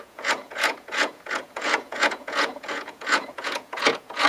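Rotating mechanism on a 2010 AT-AT Walker toy being turned by hand to raise its troop deployment rack: a repeated plastic rasping, about three strokes a second.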